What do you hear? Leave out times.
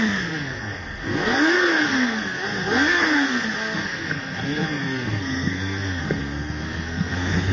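Sport motorcycle engine revving in short blips while filtering through slow traffic.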